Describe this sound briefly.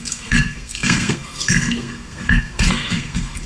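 A person chewing a mouthful of grilled pork neck and fried potatoes.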